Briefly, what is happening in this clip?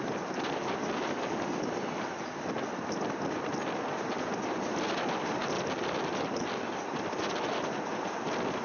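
Tram running along street-side rails, heard from on board: a steady rolling rumble of wheels on track with fine clicks from rail joints.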